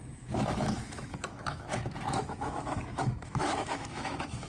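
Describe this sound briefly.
Small cardboard trading-card box handled and opened by hand: the top flap is pried up, with rubbing, scraping and small clicks of the cardboard.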